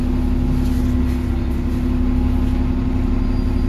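Alexander Dennis Trident 2/Enviro 400 double-decker bus's diesel engine running steadily, heard from inside the passenger saloon, with a brief louder thump near the end.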